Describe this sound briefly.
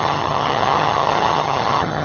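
Indian Railways passenger coaches rolling past close by: a steady, loud rush of wheel-on-rail running noise.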